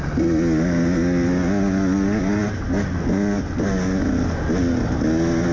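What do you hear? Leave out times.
Dirt bike engine ridden along a trail, revving up and down as the rider works the throttle and gears, its pitch rising and falling again and again.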